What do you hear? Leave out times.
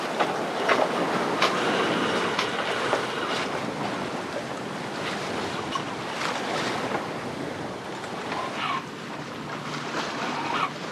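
Sea water rushing and splashing along the hull of a sailboat under way, with wind on the microphone.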